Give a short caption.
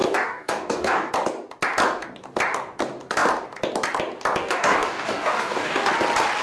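Audience applause: a single sharp clap.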